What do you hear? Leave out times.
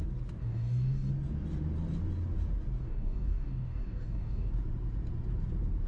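Car engine and road noise heard from inside the cabin while driving at low speed, the engine note rising and falling several times as the car speeds up and slows for turns.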